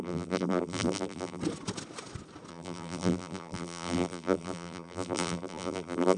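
Indistinct, murmured voices of workers, with scattered knocks and clatter of wooden ceiling slats being lifted and fitted into a suspended ceiling frame.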